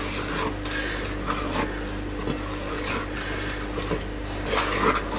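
Spatula folding meringue in a stainless steel bowl: soft, irregular scraping and swishing strokes against the bowl, over a faint steady hum.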